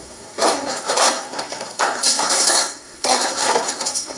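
Kitchen utensils and cookware clattering and scraping in three short bursts, each under a second long.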